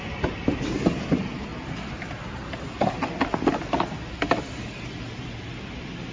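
Irregular light knocks and clatter of equipment being handled and packed into a cardboard box with foam inserts, thickest for a couple of seconds around the middle, over a steady background hum.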